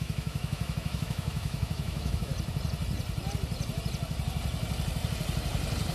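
Motorcycle engine idling with a steady, rapid low putter.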